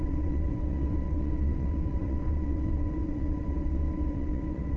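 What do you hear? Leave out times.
Airliner cabin noise while climbing after takeoff.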